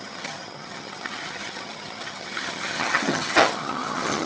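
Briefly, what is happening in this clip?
Outdoor night ambience: a steady hiss with a steady high tone, broken by a few short sharp rustles or knocks.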